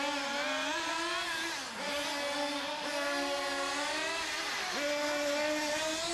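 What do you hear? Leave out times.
Small two-stroke nitro engines of HPI MT2 radio-controlled monster trucks, revving up and dropping back again and again as the trucks are driven around the track.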